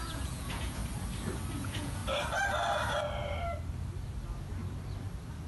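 A rooster crowing once, a pitched call lasting about a second, a little over one and a half seconds in.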